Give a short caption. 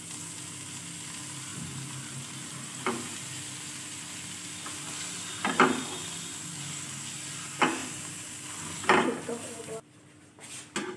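Butter sizzling under bread sandwiches toasting in a frying pan, with a few sharp knocks against the pan.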